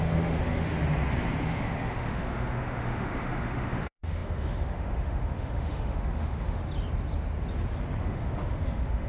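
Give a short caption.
City street ambience: a steady wash of traffic noise.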